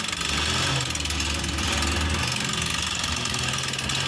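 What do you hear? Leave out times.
Demolition derby car's engine running loud, heard from inside the stripped cab.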